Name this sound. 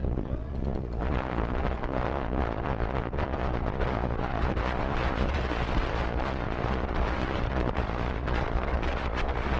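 wind noise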